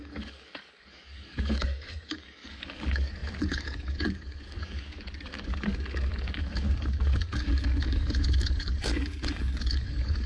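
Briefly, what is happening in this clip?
Mountain bike ridden along a dirt singletrack: a steady low rumble of tyres rolling and air buffeting the mount, with frequent rattles and clicks from the bike over bumps.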